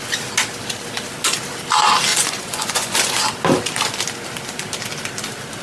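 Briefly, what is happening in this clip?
Irregular metallic clinks and clicks of hand work on a car's front brake assembly: metal brake parts and hand tools knocking together at the wheel hub and new rotor.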